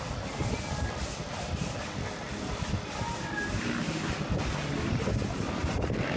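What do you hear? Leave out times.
Supermoto racing motorcycles running around the circuit, their engines revving up and dropping back again and again as the riders shift gears.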